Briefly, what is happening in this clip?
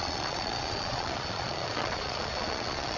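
Shallow stream running over rocks, a steady rush of water, with a steady high-pitched tone above it.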